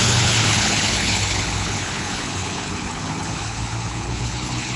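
Low, steady hum of a vehicle engine, with a broad rush of noise that fades away over the first two seconds.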